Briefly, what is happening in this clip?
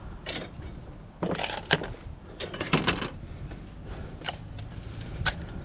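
Copper winding strips and scrap metal pieces from a transformer being pulled apart by hand and dropped onto a plastic truck-bed liner: irregular clinks, knocks and scrapes, with a few denser flurries of rattling.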